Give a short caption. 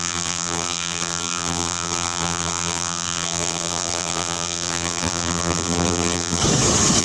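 Mil Mi-17 transport helicopter running on the ground with its rotors turning: loud, steady turbine and rotor noise.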